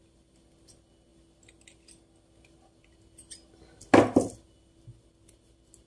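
Light snips of thin copper-coloured wire being cut with wire-cutting pliers, a few small clicks, then a louder short rustling thump about four seconds in.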